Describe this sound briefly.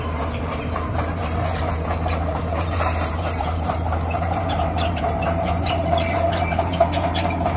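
Komatsu D41 crawler bulldozer's diesel engine running under load as it pushes dirt and stone, with its steel tracks clanking and rattling.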